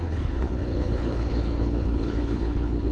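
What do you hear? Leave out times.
A 2001 Suzuki GSX-R1000 K1's fuel-injected inline-four idling through its Yoshimura muffler, still warming up after a cold start.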